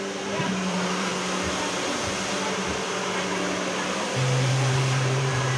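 Steady electric motor and fan hum with airy hiss, which shifts to a lower, louder hum about four seconds in, with a few soft low bumps.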